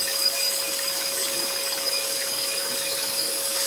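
Scroll saw running steadily, its reciprocating blade cutting a long sweeping curve through 18 mm timber.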